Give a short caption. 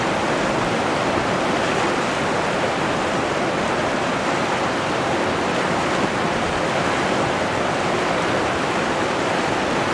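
River rapids: fast water rushing over and around boulders, a steady, even rush with no breaks.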